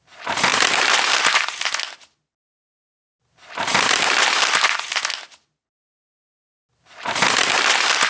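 Paper being crumpled into a ball, in three bouts of about two seconds each with short silences between.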